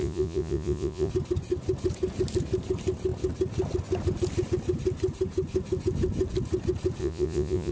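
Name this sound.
boat engine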